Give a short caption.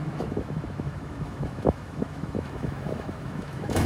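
Riding inside a small open-sided passenger vehicle: its motor running with a low hum, wind buffeting the microphone, and the body rattling and knocking over the track.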